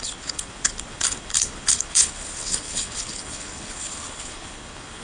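Hobby knife blade chipping and picking at small wooden duckboard strips to make them look damaged: a quick run of small clicks and scrapes in the first two seconds, then only an odd click.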